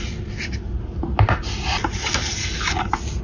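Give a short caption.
Paper being handled: a kraft paper envelope opened and its sticker sheets and paper cards slid out and leafed through, rustling and tearing in irregular stretches with several sharp clicks along the way.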